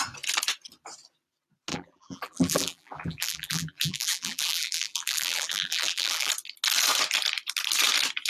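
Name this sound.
cellophane wrapper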